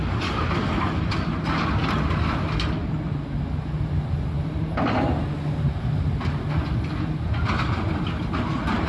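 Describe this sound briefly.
Hydraulic excavator's diesel engine running under load as it tears apart a building, with repeated crunching and scraping of torn metal roofing and debris.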